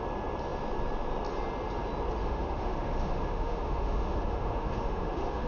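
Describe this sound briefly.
Cabin rumble of a double-decker bus on the move, heard from the top deck.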